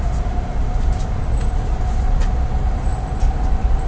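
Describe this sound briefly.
Cabin noise of an N700S Shinkansen train gathering speed at low speed.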